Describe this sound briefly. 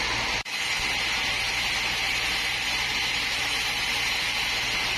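Large sawmill band saw running steadily with a high hiss and a low hum, its blade cutting a log.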